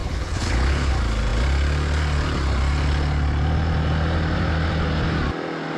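Hero XPulse 200 single-cylinder motorcycle engine running while riding, with a rush of wind and ride noise over it. The engine sound drops away abruptly near the end.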